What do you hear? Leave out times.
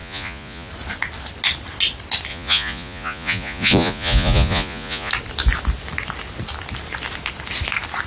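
Italian Greyhound puppies at play, with soft rustling, crinkling and small clicks from the bedding and puppy pads as they move.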